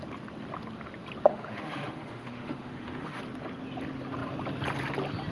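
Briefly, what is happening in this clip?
Kayak paddle strokes: the blades dipping and splashing into calm river water, with water dripping off the paddle between strokes.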